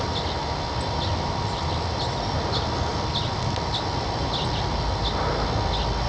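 A small songbird giving short, high call notes that repeat steadily about every half second, over a steady low background hum. There is one sharp click about three and a half seconds in.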